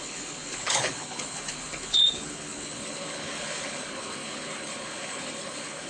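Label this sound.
hot air station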